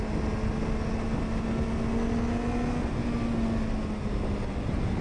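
Motorcycle engine running at a steady cruising speed, its note holding steady with a slight dip about three seconds in, over loud wind rush on the microphone.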